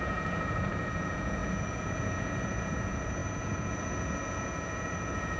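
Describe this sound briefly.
Steady engine and rotor drone of a news helicopter, heard from inside the aircraft.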